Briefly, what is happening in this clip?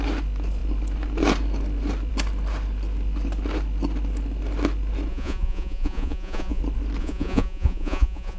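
Freezer frost being bitten and chewed in repeated crisp crunches, mixed with fingers scraping and gathering the powdery frost on a plate.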